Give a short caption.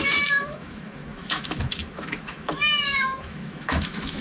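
Kitten meowing in several short, high-pitched calls, among frequent sharp knocks and rattles from the wire cage as it plays.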